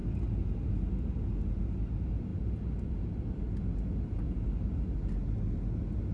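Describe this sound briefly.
Steady low rumble of a Boeing 737-800's CFM56 engines and the airflow, heard inside the cabin as the jet descends on approach.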